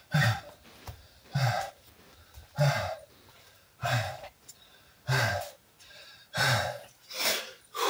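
A man breathing hard and faint after many burpees: seven heavy exhales with a low voiced edge, roughly one every second and a quarter.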